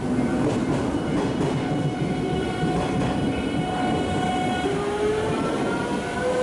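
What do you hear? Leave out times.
JR 383 series electric multiple unit pulling out of the platform.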